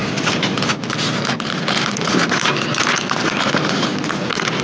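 A sheet of paper rustling and crinkling as it is rolled tightly around a metal rod into a tube, with irregular small crackles and scrapes.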